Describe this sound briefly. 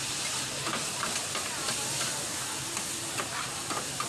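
Noodles and vegetables sizzling on a hot flat-top griddle.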